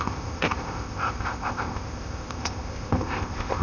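Cardboard box handled by hand: soft rubbing and scraping of fingers on the box, with a few sharp ticks, the loudest about half a second in and again about three seconds in.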